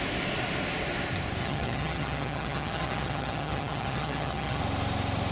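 Wind and outdoor noise for about two seconds, then a sudden cut to a steady low hum of a car engine idling.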